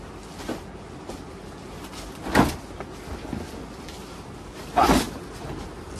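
Packed bed sheet being opened and handled: two short, loud swishes of cloth and packaging about two and a half seconds apart, with faint rustles and ticks between them.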